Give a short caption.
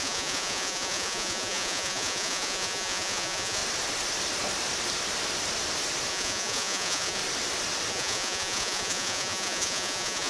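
Heavy thunderstorm rain pouring down in a steady, even hiss, with no thunderclap standing out.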